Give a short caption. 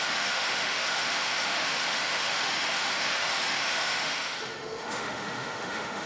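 Metal lathe running with its gear drive whirring steadily while a cutting tool turns a brass workpiece.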